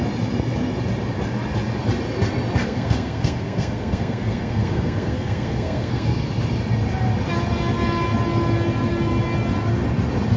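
Indian Railways passenger coaches rushing past at speed: a steady rolling rumble with wheels clattering sharply over rail joints, most between about one and a half and three and a half seconds in. From about seven and a half seconds in, steady tones of several pitches sound over the rumble for a couple of seconds.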